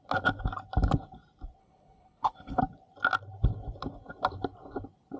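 Underwater sound picked up by a submerged camera: irregular sharp clicks and crunchy crackles, some in quick clusters, over a faint steady tone.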